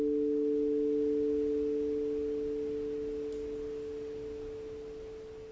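Meinl Sonic Energy D-Kurd handpan struck with mallets, its last two notes ringing on as pure, steady tones and fading away evenly.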